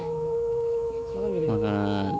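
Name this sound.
wailing cry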